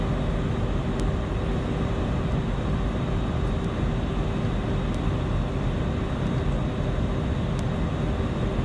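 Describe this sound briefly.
Steady jet airliner cabin noise in flight: engine and airflow roar, heavy in the low end, with a steady hum running under it.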